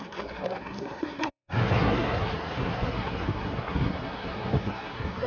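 Light canoe paddle strokes and knocks on calm river water, then, after a sudden dropout, a steady rush of river water running over a shallow riffle, heard close to the surface. A held tone starts near the end.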